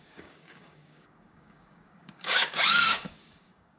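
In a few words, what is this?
impact driver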